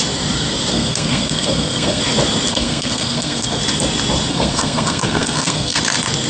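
Fresh banana leaf being folded and pinned with a wooden toothpick: scattered light clicks and crackles, a little denser near the end.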